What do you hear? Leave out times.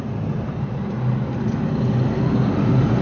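HGV lorry's diesel engine running, heard from inside the cab as the truck pulls along slowly.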